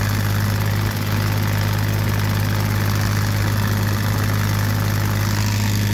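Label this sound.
tractor engine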